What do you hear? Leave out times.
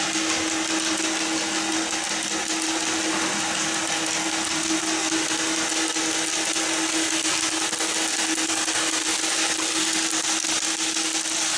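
KATO N-gauge 787 series model train running along the track: a steady small-motor whir with many light clicks from the wheels on the rail joints.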